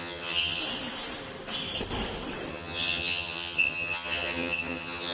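Table tennis ball clicking off paddles and the table in a rally, many quick sharp taps, with more ball taps from other tables in the hall mixed in.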